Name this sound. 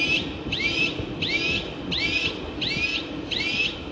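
chirping signal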